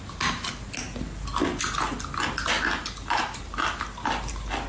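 Biting and chewing of raw abalone: irregular crunches and mouth clicks, a few a second.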